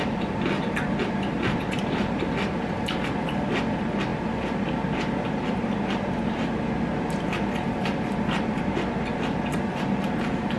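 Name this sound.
nose blowing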